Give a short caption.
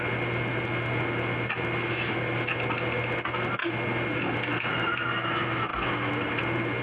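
A loud, steady hum under a dense hiss, with faint wavering tones through it.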